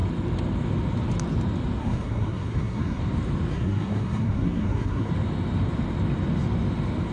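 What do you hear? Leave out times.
Airliner cabin noise on descent: a steady low rumble of engines and rushing air, with faint steady engine whines.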